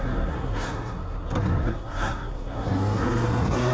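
Honda motorcycle engine running, then revving up about three seconds in, with a single knock about halfway through.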